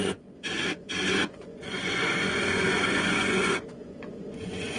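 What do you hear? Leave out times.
A wood lathe turns a bowl blank while a gouge cuts the outside. The cutting noise stops and starts many times.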